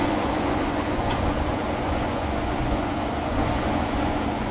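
Steady hum of a running motor, with one held low tone.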